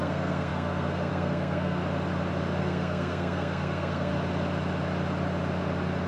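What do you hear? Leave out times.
Diesel multiple unit's engine idling steadily, a constant low drone that does not change.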